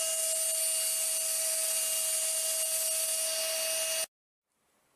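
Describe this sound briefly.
Vacuum cleaner running steadily with a constant whine.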